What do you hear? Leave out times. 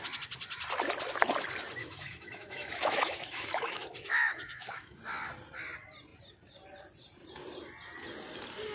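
Small birds chirping, with several sudden splashes and knocks as a fish shot with a slingshot arrow thrashes at the water's surface.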